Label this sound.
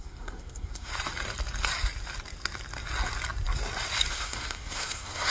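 rustling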